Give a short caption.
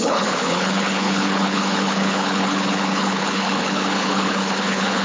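John Deere Z335E zero-turn mower running with the deck engaged.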